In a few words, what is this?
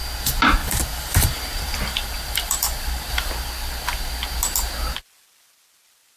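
keyboard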